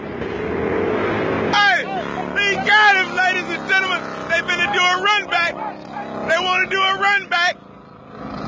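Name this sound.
engine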